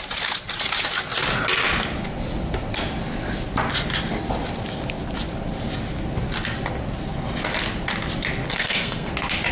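A foil trading-card booster pack's wrapper crinkling as it is opened, then the playing cards being handled and flicked through, with soft scattered clicks of card on card. The loudest crinkle comes about one and a half seconds in.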